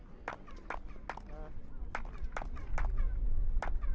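Hand claps, about ten in a row at two to three a second, in front of the stone staircase of the Temple of Kukulcán. Some claps come back off the stepped stairs as a short chirping echo, the effect likened to a bird's call.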